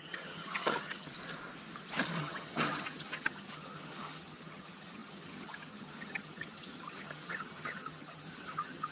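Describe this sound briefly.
A steady high insect drone, with scattered light knocks and clicks from a kayak and fishing tackle being handled on the water.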